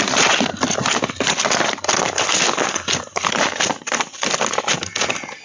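A live fish flapping in a plastic basket, its body slapping and rattling against the plastic in a rapid, irregular run of taps that thins out near the end.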